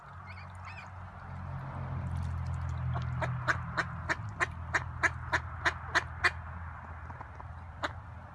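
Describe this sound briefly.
Ducks quacking.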